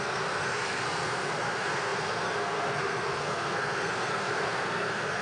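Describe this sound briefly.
Boeing 737-400's twin CFM56-3 turbofans running at low taxi power as the jet rolls slowly past, a steady jet rush with a high whine. The level stays fairly even, with no takeoff spool-up.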